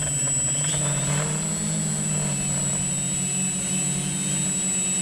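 Multirotor drone's motors and propellers humming steadily, the pitch rising about a second in as the rotors speed up, then holding, with a thin high whine above it.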